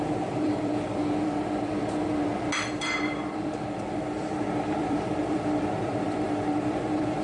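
Steady kitchen hum with one constant low tone, broken about two and a half seconds in by two quick metallic clinks of kitchenware a fraction of a second apart.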